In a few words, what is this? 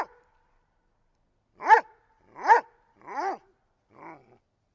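dog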